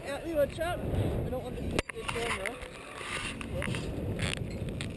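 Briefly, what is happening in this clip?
Skis and poles scraping and shuffling over packed snow while boarding a chairlift.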